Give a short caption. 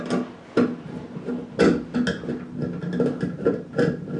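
Hand screwdriver turning screws through a metal recessed toilet paper holder into the clamping bracket behind the drywall: irregular metallic clicks and scrapes.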